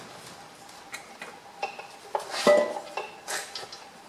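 Scattered metal clinks and knocks as a cast-iron tractor final drive housing is worked onto the axle-centre studs. A few have a short ring, and the loudest comes about two and a half seconds in.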